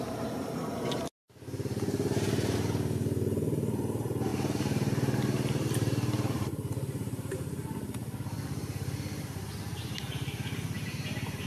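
An engine running steadily with a low, fast pulse, after the sound cuts out completely for a moment about one and a half seconds in. A single sharp click comes near the end.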